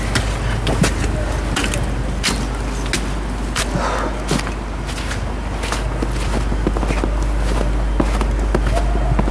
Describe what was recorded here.
Snow: walk up Clemens Holzmeister Stiege and read the Trakl Poem "Am Mönchsberg"